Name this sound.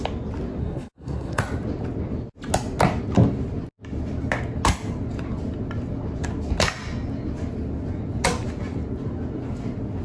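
plastic cover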